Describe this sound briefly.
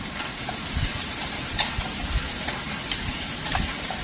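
Pork browning in a pan with a steady sizzle, with faint scrapes of a vegetable peeler taking the skin off a turnip and a few low thuds.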